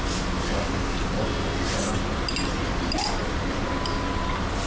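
Small-restaurant ambience: a steady background of indistinct chatter with a few short, light clinks of tableware.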